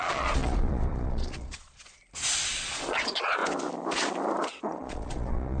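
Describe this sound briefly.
A meerkat's bark-like calls.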